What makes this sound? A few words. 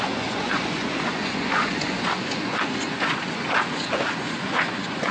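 footsteps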